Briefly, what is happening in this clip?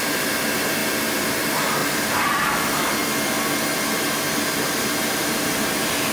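Mazak VTC 20 BM Plus CNC vertical machining centre running, its spindle head traversing along the axes.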